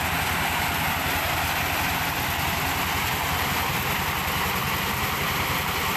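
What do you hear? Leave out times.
Diesel-driven mobile corn sheller running steadily under load. The engine runs evenly beneath the dense rattle of the threshing drum as cobs are fed in and shelled kernels pour out of the chute.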